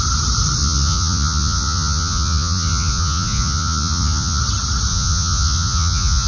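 Chorus of Brood X 17-year periodic cicadas: many males calling at once in a steady, unbroken drone, a constant high hum with a higher, hissing band above it.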